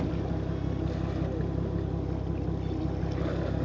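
Boat engine running steadily, a constant low hum under an even hiss.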